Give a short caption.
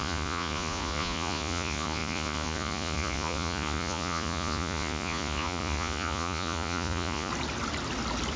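Shallow stream water running steadily and trickling down mossy rock ledges into a small pool.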